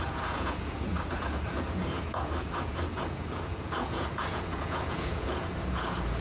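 Ballpoint-style pen scratching on paper in many short, quick strokes as a drawn eye is shaded in, with one sharper stroke about two seconds in.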